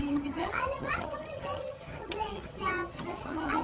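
Young children's voices chattering indistinctly, with no clear words and a few high-pitched bits of child speech.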